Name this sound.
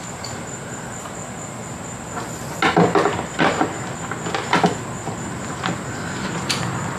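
handling noise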